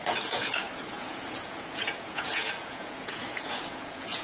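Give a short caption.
Clicks and light clatter of a smartphone and small hand tools being handled and set down on a workbench, in several short bursts over a steady background hiss.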